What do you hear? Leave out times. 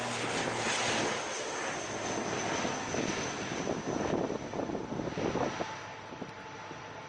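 ATR 72-600's twin Pratt & Whitney PW127M turboprops at takeoff power, a loud propeller drone with a faint high whine, through the takeoff roll, lift-off and initial climb.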